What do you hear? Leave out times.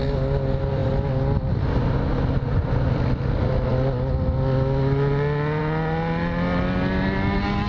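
Yamaha XJ6's 600 cc inline-four engine heard from the rider's seat at steady cruising revs over road and wind noise.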